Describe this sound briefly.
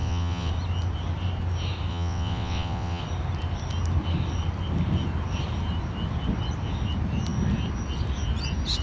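A steady chorus of chirping insects, with a few short bird chirps over a low, steady rumble.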